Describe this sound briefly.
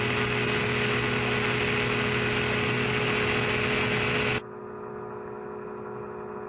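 A gyroplane's engine runs steadily in flight, heard from an onboard camera.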